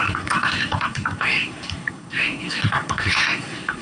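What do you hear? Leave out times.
Typing on a computer keyboard.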